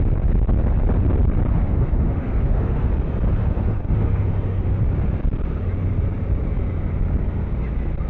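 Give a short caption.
Heavy wind rumble on the microphone of a camera riding on a moving motorcycle, mixed with engine and road noise. Loud and steady throughout.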